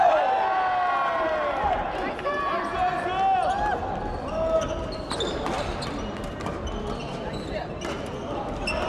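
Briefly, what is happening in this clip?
Badminton play echoing in a large sports hall: rackets striking shuttlecocks and shoes squeaking on the wooden court floor, with rallies running on several courts at once. Voices and calls from players carry through the hall.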